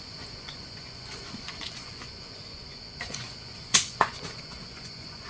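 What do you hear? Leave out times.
A steady high insect drone.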